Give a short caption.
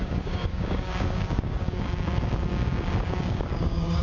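DJI Phantom quadcopter's electric motors and propellers, heard close from a camera mounted on the drone itself: a loud, steady whir whose pitch wavers up and down as the motors change speed while the drone descends and lands.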